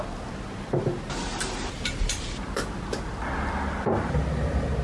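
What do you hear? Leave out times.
Irregular light clicks and taps.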